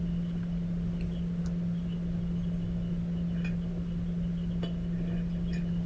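Steady low hum of room tone, with a few faint clicks scattered through it.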